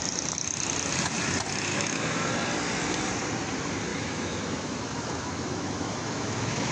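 Steady din of road traffic on a busy street, with a few faint clicks about a second in.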